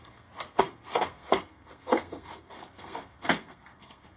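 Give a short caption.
Hands working at the top of an absorption refrigerator: a string of short scrapes, rubs and knocks as the wiring under the top cover is handled and the cover is lowered.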